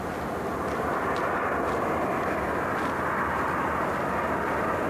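Boeing 767-300 airliner's twin jet engines on final approach with gear down: a steady rushing jet noise that grows louder from about a second in as the aircraft nears.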